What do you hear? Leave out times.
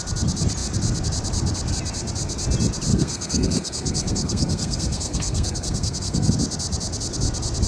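Insects chirring in a steady, high, fast-pulsing trill, with irregular low gusts of wind buffeting the microphone.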